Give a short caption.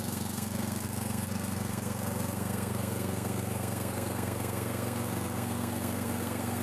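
Early-1970s Simplicity Regent lawn tractor's swapped-in Craftsman 12 horsepower engine running steadily.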